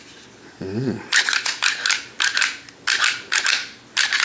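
Taurus G3C 9mm pistol's slide being worked back and forth by hand, each stroke a quick cluster of sharp metallic clicks, about five strokes starting a little over a second in. The slide rails are freshly oiled with motor oil, and the action runs smoothly.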